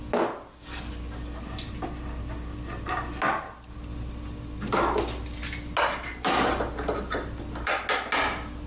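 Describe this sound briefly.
Cordless drill boring dowel holes through a metal dowelling jig into a wooden table leg.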